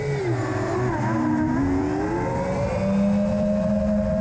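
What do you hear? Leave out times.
FPV quadcopter's electric motors and propellers whining.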